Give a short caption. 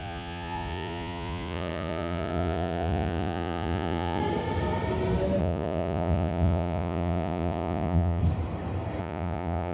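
Limited express train pulling out of a station and accelerating away, its drive giving a rising whine over the rumble of the wheels.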